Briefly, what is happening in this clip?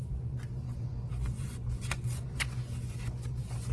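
A mail package being opened and its paper contents handled: a run of small rustles and clicks over a steady low hum, starting after a moment of dead silence.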